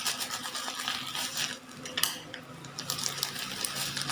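Plastic bubble wrap and a plastic bag crinkling and rustling as hands pull them open, then scissors snipping at the wrap near the end.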